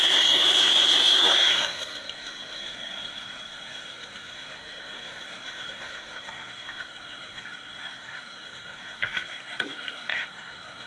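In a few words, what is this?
chainsaw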